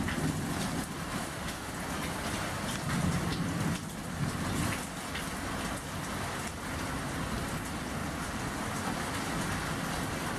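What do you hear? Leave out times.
Steady rain falling in a thunderstorm.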